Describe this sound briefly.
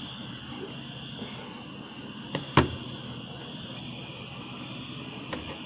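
Steady outdoor insect chorus, a continuous high buzz with a pulsing trill.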